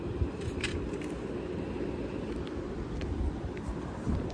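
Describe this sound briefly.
Toy cars being handled: a handful of sharp, light clicks and knocks scattered through, over steady room noise.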